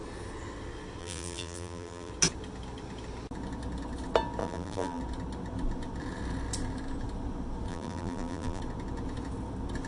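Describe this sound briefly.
Kitchen cooking sounds: scattered clinks and knocks of bottles and utensils against a pot and a spatula stirring a sauce, over a steady low hum.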